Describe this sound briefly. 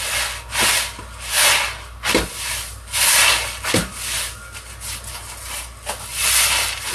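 Thick soap-soaked sponge being squeezed and wrung by hand over a sink of suds.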